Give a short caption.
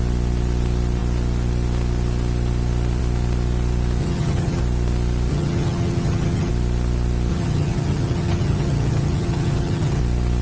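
Steady hiss with a low electrical hum and its overtones, unchanging throughout: background recording noise. No wrench or bolt sounds stand out.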